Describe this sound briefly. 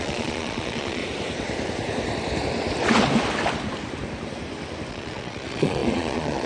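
Small sea waves washing and breaking in shallow water, a rushing sound that swells and fades, with wind on the microphone and a few brief knocks.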